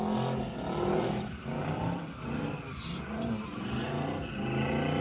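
Drift car's engine revving up and down repeatedly as it slides around the lot, heard from inside a nearby car.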